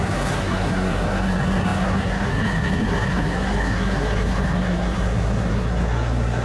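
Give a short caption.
Scania 164L's 16-litre V8 with open exhaust pipes, heard from inside the cab while driving: the engine pulls with a deep rumble, its pitch rising and dropping as the truck works through the gears.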